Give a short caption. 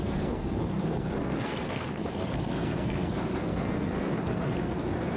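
Go-kart running flat out around an indoor track, heard from onboard: a steady loud drive note that rises and falls in pitch as the kart brakes and accelerates through the corners, with wind rushing over the microphone.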